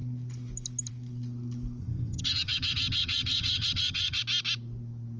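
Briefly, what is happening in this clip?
Small songbirds at a seed feeder calling: scattered short, high chirps.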